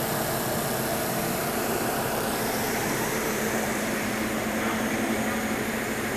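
Porsche Cayenne engine idling steadily during an automatic transmission fluid exchange, a constant hum with a few held tones as the fluid is circulated through the exchange machine spliced into the cooler line.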